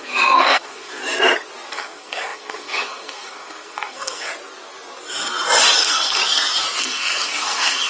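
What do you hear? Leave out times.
Wooden logs being handled.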